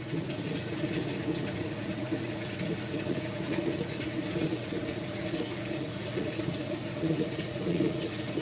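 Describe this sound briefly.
Reef aquarium's water circulation: steady running, splashing water over a low steady hum, typical of the tank's pump.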